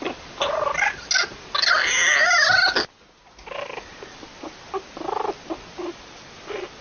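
A puppy and a kitten squabbling. About one and a half seconds in there is a loud squalling cry lasting about a second, after which come fainter growls and scuffles.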